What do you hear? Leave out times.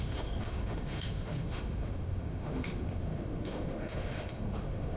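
Eating by hand from steel bowls: fingers working through watery fermented rice and picking at chicken curry, giving scattered small clicks and wet sounds, with chewing.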